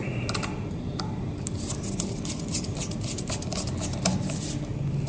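Small, irregular clicks and scrapes of a screwdriver tightening the screws of a fan's terminal block, densest about one and a half to three and a half seconds in.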